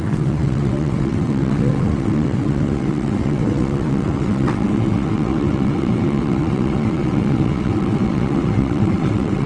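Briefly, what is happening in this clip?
Cabin noise of a Boeing 777-300ER taxiing, heard from inside the cabin: its GE90-115B turbofan engines running steadily at low power, a constant low rumble with a steady hum.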